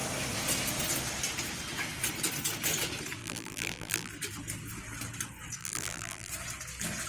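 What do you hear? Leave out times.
A motor vehicle's engine runs steadily as a low hum, with irregular clicks and rattles from a hand trolley loaded with boards being pushed over rough asphalt.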